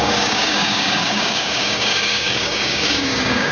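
HG-1325 CNC router spindle running, its end mill cutting through a polyfoam block: a steady machine hum with a hissing cutting noise. The hiss is strongest through the middle and eases a little near the end.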